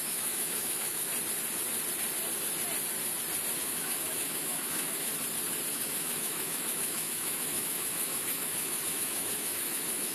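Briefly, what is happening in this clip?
Seed processing machinery running steadily with a continuous loud hiss, as seed grain pours off a metal chute into a hopper fed by electric-motor-driven equipment.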